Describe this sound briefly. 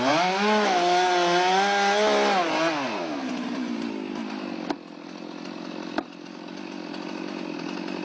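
Stihl two-stroke chainsaw at full throttle plunge-cutting into a standing tree trunk, in two long runs with the revs dipping and recovering as the bar bites into the wood.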